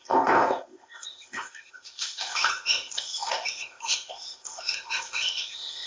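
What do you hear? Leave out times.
Steel spoon clinking and scraping in an aluminium pot while thin yogurt and gram-flour batter is stirred and poured in from a glass bowl.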